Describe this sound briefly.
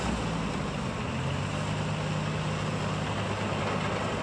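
Massey Ferguson 1250 compact tractor's 34 hp Iseki diesel engine running steadily as the tractor is driven.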